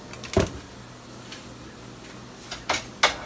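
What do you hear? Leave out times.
Knocks of kitchen items being handled on a counter.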